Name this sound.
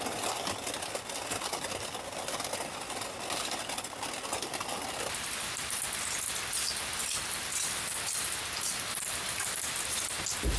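rain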